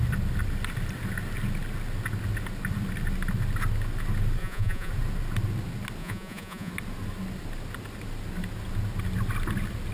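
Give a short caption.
Water lapping and sloshing against a stand-up paddleboard's hull as it is paddled along, an uneven low knocking and rumbling with scattered light clicks.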